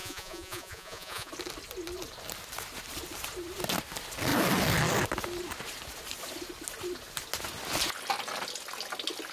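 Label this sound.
pigeon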